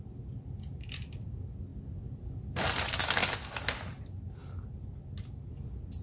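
Plastic bag of shredded Monterey Colby cheese crinkling as it is handled, loudest for about a second starting about two and a half seconds in, with faint scattered rustles and ticks around it.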